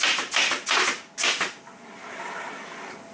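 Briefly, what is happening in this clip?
Sharp mechanical clicks and snaps from a canvas-stretching machine being worked. Scattered clicks come first.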